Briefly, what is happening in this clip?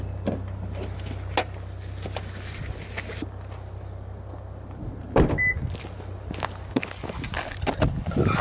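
Rear door of an SUV opened and gear handled beside it, with scattered clicks and knocks over a steady low hum.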